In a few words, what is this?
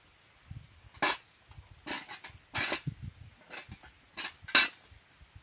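metal cookware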